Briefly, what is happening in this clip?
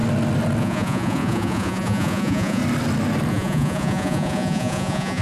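Mud truck engine running hard at high revs.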